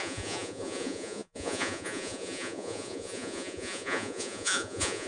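Whiteboard duster wiping marker off a whiteboard in repeated scrubbing strokes, with a louder swipe near the end.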